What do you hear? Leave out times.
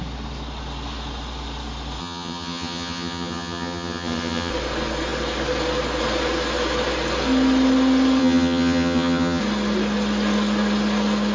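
Theatre sound cue: a steady rushing noise swells up, and over it a low sustained tone plays a slow phrase of held notes stepping downward.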